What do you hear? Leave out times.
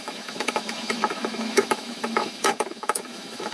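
Small clicks, taps and scrapes of painted metal oil-lamp parts being handled and pressed together by hand.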